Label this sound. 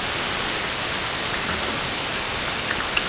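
brake parts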